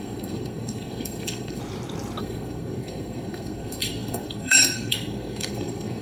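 Metal fork working ramen noodles in a glass bowl: faint clicks and scrapes, then one sharp, ringing clink of fork on glass a little under five seconds in, followed by a couple of lighter taps.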